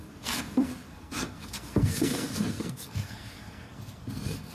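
Handling noises: a few scraping and rubbing sweeps with two sharp knocks, about one and two seconds in, as PVC drain pipe is moved into place and a person shifts about on a plywood subfloor.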